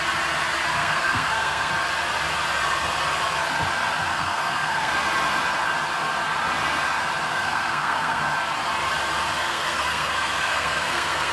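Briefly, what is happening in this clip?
Handheld hair dryer running steadily, a continuous rush of air with a faint steady whine from its motor.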